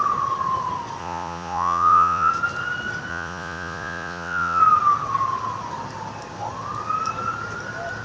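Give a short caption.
A siren wailing.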